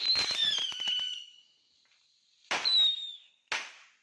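Small firecrackers going off together: a rapid run of crackling pops with a whistle falling in pitch over the first second and a half. After a brief lull comes another burst with a shorter falling whistle, and a last sharp bang near the end.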